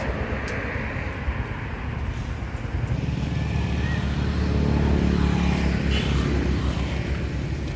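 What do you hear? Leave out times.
A motor vehicle passing by.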